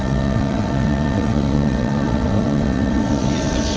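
Steady machinery hum with several fixed tones from an Antonov An-124-100's powered systems during a landing gear retraction test on jacks; a hiss builds near the end.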